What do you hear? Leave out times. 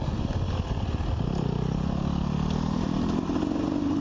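Dirt bike engine heard close up from the rider's own bike, revving up and dropping back again and again as it is ridden along a rough dirt trail.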